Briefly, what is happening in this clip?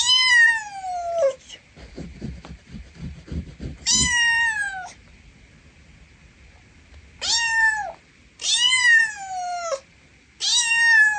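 Bengal kitten meowing over and over.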